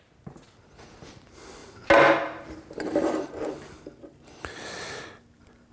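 A sharp knock as a small pot is set down on a coal stove's top, followed by scraping and rubbing as a stick stirs the petroleum jelly in the pot.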